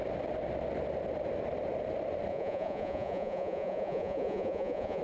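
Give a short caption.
Motorcycle riding at a steady cruise: an even rush of wind and engine noise on the onboard microphone, with a low engine drone that comes and goes.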